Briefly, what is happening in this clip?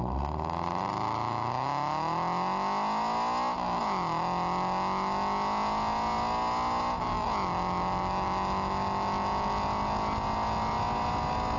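FT86 flat-four boxer engine through a JDL unequal-length header and single-exit race exhaust, pulling hard from a standstill. The exhaust note climbs and drops back at each upshift, four shifts in all. After the last shift it eases off into a steady drone mixed with road and wind noise, heard from a camera at the rear bumper near the exhaust.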